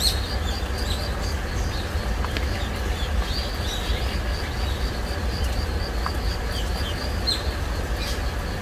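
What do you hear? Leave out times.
An insect's rapid, even trill at one high pitch runs on without a break, with short chirping bird calls scattered through it. Underneath is a steady soft hiss of gentle rain, with a few sharp ticks.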